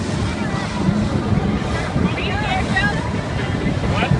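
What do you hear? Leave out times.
Steady rushing noise of wind on the microphone and water, with faint voices in the background.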